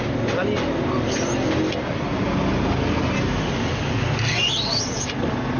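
A blade scoring a red acrylic sheet along a metal straightedge, with two short rising scraping strokes. Under them runs a steady low engine hum.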